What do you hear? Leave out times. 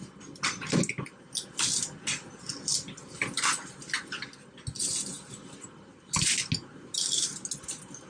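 Metal tongs and a knife clicking and scraping on raw chicken drumsticks as they are scored with small cuts, with drumsticks knocking into a plastic bowl: irregular clicks and knocks, a few sharper ones.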